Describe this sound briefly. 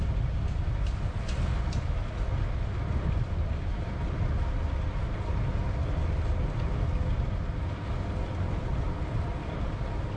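Steady low wind rumble on an action camera's microphone during a bicycle ride, with a faint steady whine underneath and a few brief clicks.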